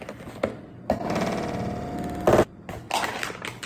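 Cardboard baking-mix box being torn open by hand. A few sharp clicks come first, then a long ripping tear from about a second in, then a loud sharp rip about two and a half seconds in, and a few crinkling clicks near the end as the pouch is pulled out.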